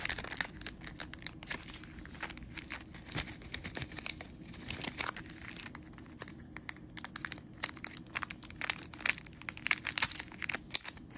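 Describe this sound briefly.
A trading-card pack's wrapper being torn open and crinkled, in a run of sharp crackling rustles.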